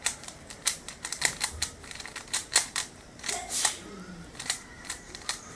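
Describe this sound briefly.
A plastic 3×3 Rubik's Cube being turned rapidly by hand: quick, irregular clicking and clacking of the layers.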